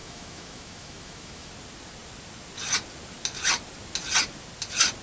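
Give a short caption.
Hand file rasping across the steel of a homemade lathe chuck key.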